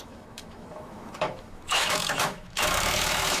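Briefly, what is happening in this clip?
Milwaukee M18 cordless impact wrench hammering in five short bursts.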